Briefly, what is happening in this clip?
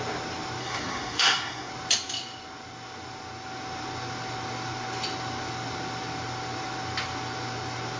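Computer parts and case being handled during assembly: a few scattered sharp clicks and knocks.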